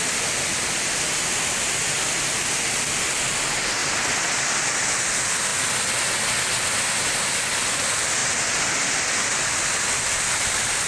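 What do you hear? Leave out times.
The Kibune River's mountain stream rushing and tumbling over rocks and a small cascade.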